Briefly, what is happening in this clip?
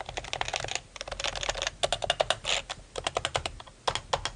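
Typing on a stock, non-silenced HHKB Professional 2 keyboard with Topre switches, a very clacky sound from the rapid keystrokes.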